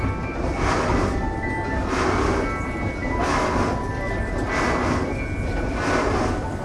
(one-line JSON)
{"title": "Neudorf Ouest, Strasbourg, France - Prototype no3", "date": "2012-09-22 17:23:00", "description": "Installation Sonore - Tour Seegmuller - Ile Malraux - Strasbourg - Enregistré le 22 Septembre 2012 à 17h23 - Dans le cadre de l'Exposition collective \"La Zone\"", "latitude": "48.57", "longitude": "7.76", "altitude": "139", "timezone": "Europe/Paris"}